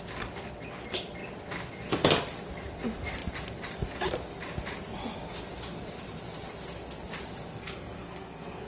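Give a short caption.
Kitchen utensils clicking and scraping against frying pans and dishes while meat is stirred in the pans.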